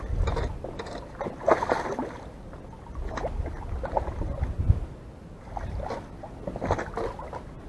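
Irregular splashes in shallow water: a hooked fish thrashing at the surface beside a landing net as it is brought in to shore.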